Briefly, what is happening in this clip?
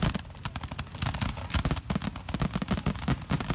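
Fireworks going off at close range: a rapid, dense string of shots and crackling bursts that runs without pause.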